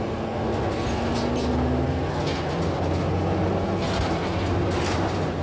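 City transit bus heard from inside the cabin while driving: a steady engine drone and road noise, the engine note rising slightly early on, with a few short rattles or hisses about halfway through and near the end.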